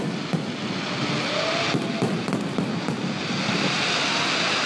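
Fireworks display: a string of sharp shell bursts over the first three seconds, set in a steady hiss, which carries on alone after the last bang.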